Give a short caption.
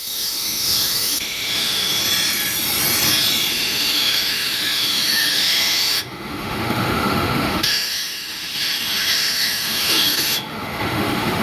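Electric bench grinder's abrasive wheel grinding a steel knife blade: a steady, harsh rasping of metal against the spinning stone as the blade is shaped.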